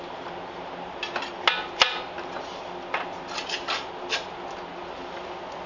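Sheet-steel panel knocking and clanking against a steel pipe anvil as it is bent over it by hand. Two loud ringing metal clanks come close together about one and a half seconds in, followed by a few lighter clinks.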